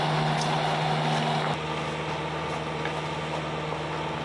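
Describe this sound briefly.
Mini excavator's diesel engine running steadily as a constant low hum.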